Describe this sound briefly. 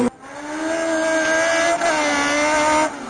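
Rally cars racing past at full throttle, one after another, the engine note climbing and dropping as they rev, change gear and brake. The sound breaks off suddenly several times between cars.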